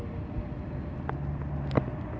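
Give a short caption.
Car engines running and pulling away over a railroad crossing.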